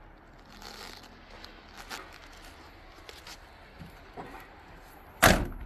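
The cab door of a 2004 Chevrolet C4500 truck slammed shut once, a single loud bang about five seconds in. A few faint knocks and clicks come before it.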